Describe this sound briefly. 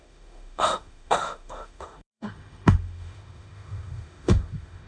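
A few short, noisy puffs of sound.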